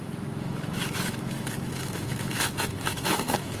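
Coconut husk being torn apart by hand, its fibres ripped out in a series of short, irregular rips, clustered about a second in and again near the end.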